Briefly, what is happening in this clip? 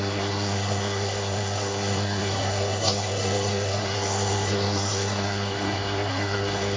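Lapidary grinding machine running with a steady electric-motor hum while a piece of opal potch is ground on its wet wheel for shaping. A grinding hiss rises and falls as the stone is worked against the wheel.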